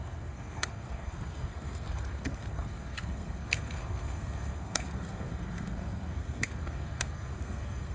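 Hen's eggs cracked open one after another over a hollowed pumpkin, each a short sharp crack, over the low steady rumble of a wood fire burning beneath it.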